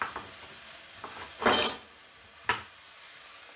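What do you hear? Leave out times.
Chef's knife knocking a few times through a carrot on a wooden cutting board.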